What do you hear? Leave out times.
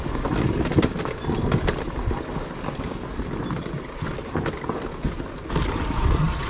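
Yamaha WR450F single-cylinder four-stroke dirt bike engine running on a trail, with wind buffeting the microphone and scattered knocks.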